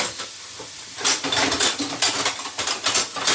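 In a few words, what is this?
kitchen containers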